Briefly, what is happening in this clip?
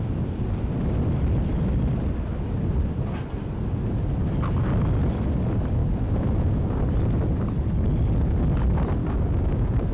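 Heavy wind buffeting the microphone from the rush of air over the roof of a moving truck, a steady deep rumble with a few light knocks.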